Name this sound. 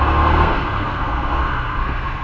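motorcycle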